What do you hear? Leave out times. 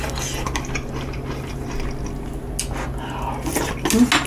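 Chopsticks and a spoon clicking and scraping against bowls while eating tteokbokki, with soft chewing and a few sharper clinks. A faint steady low hum lies underneath.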